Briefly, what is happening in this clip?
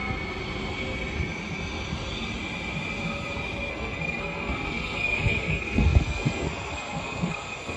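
GVB M4 metro train pulling out of the station and accelerating away: a high whine slowly rising in pitch over the rumble of wheels on rail.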